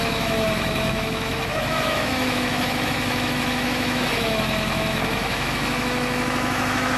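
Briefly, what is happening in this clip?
JCB Model 4 backhoe loader's diesel engine running steadily while the backhoe digs.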